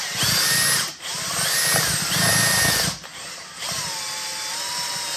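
Cordless drill spinning a hand-mixer beater down inside a jar of peanut butter to stir the separated oil back in. It runs in two loud bursts that whine up to speed with brief stops between, then settles into a quieter, steadier run at lower speed for the last two seconds.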